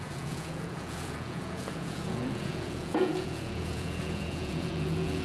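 Steady low hum and hiss of a busy fish shop, with a sharp knock about three seconds in and a fainter click near the start.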